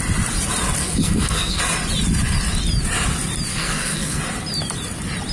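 Wet squelching and sucking of thick rice-paddy mud as bare hands dig into an eel burrow and pull out a paddy eel, loudest in a few wet swells about a second in.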